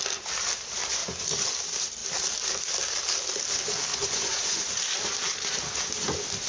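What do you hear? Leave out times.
Plastic bubble wrap and cardboard packaging crinkling and rustling as they are cut with small scissors and handled while a parcel is unpacked.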